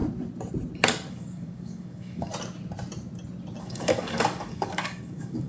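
Scattered clicks and light knocks of small objects being handled close by, the sharpest about a second in and a cluster near the end, over a steady low hum.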